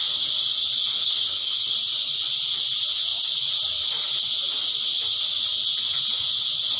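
Cicada chorus: a loud, steady, high-pitched buzz with no breaks.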